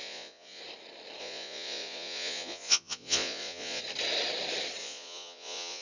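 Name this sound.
skis on snow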